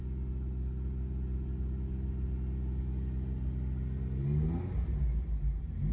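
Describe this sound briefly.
1983 Ferrari Mondial Quattrovalvole's 3.0-litre 32-valve V8 idling steadily as it warms up after a cold start, heard from inside the cabin.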